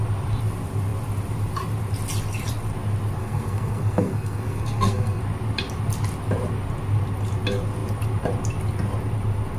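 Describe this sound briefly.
Coconut milk heating in a pot with pork belly and being stirred with a wooden spatula: scattered small wet pops and light knocks over a steady low hum.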